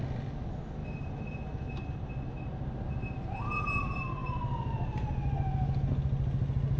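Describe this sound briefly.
Street traffic and steady wind rush on the microphone of a camera riding on an electric scooter.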